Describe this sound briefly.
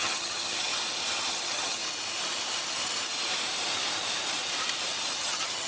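Aerosol spray hissing as cleaner is sprayed onto an automatic transmission's exposed valve body, in two long, steady stretches.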